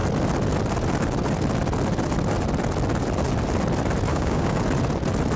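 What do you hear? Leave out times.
Steady road and wind noise of a moving car, with wind rushing over the microphone.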